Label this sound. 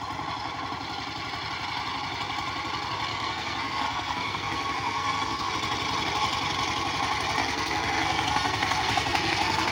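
power tiller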